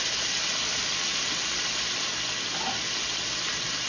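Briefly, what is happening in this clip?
Seasoned raw chicken thighs sizzling in butter and olive oil in a hot skillet.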